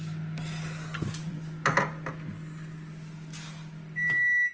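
A microwave oven running with a steady hum, with a couple of knocks about two seconds in. The hum stops about four seconds in and the oven gives long beeps about once a second, signalling that its cycle has finished.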